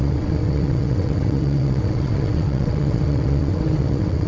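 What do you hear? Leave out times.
Diesel locomotive engine running steadily, a loud low drone holding one pitch throughout.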